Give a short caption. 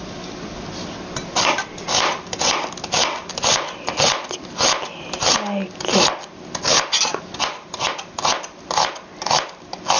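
Chef's knife slicing an onion thinly on a plastic cutting board. A few separate knocks come first.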